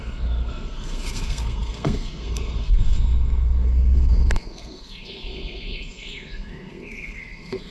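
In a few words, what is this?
birds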